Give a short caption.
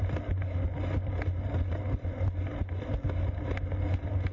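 Steady, loud low rumble of wind buffeting and ride vibration picked up by a seat-post-mounted GoPro Hero 2 on a moving bicycle.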